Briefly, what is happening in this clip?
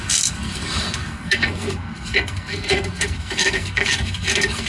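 Hand ratchet clicking as a brake caliper bolt is backed out.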